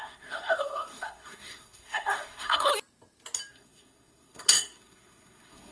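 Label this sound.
baby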